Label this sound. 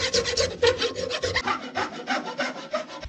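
file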